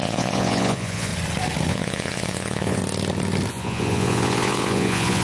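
Harley-Davidson V-twin motorcycle engine running as the bike rides along the street, its pitch rising and falling with the throttle. The sound jumps abruptly about half a second in and again about three and a half seconds in.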